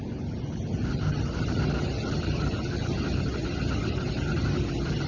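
Fuxing high-speed train running past close along the platform track: a rush of wheel and air noise that swells about half a second in, with a steady high whine over it.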